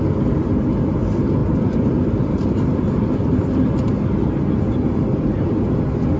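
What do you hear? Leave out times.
Steady engine and airflow noise inside the cabin of a Boeing 737 MAX 9 with its CFM LEAP-1B engines running, even and unchanging, with a faint steady hum on top.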